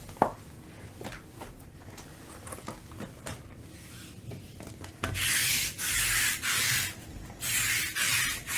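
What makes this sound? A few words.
lint roller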